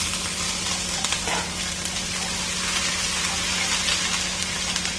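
Ginger-garlic paste sizzling steadily in hot oil with cumin and fennel seeds in a non-stick pan, stirred with a wooden spatula.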